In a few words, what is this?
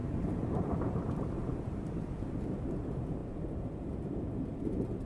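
thunderstorm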